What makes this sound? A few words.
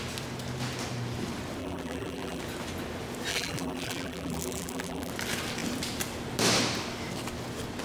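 velcro strap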